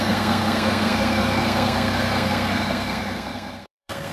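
Komatsu HD785 haul truck's diesel engine idling steadily with a low hum. It fades over the last second and cuts off abruptly about four seconds in, and a quieter engine hum resumes just before the end.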